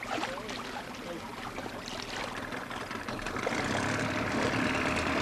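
Boat engine running steadily with a low hum, growing louder about halfway through.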